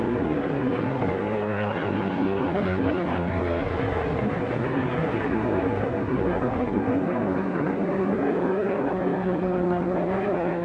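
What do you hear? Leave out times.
Four radial piston engines of a B-17 Flying Fortress bomber running steadily as it rolls along the runway, with the engine tones sliding down in pitch again and again.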